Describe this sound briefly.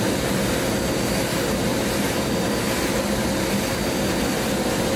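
Sandblast cabinet running: a steady, unbroken hiss of air and abrasive from the blast nozzle as it carves a masked ceramic mug, over a steady machine hum.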